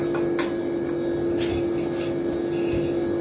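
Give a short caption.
Small spatula scraping and tapping a stainless steel bowl while marinade is spooned onto raw chicken.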